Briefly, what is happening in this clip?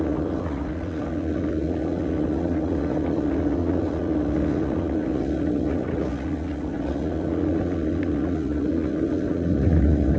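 Bass boat's outboard motor running steadily at speed with a constant drone, over rushing water and wind on the microphone.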